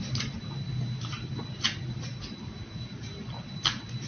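Close-up eating sounds: sharp lip smacks and mouth clicks while chewing, three loud ones among softer ones, over a steady low hum.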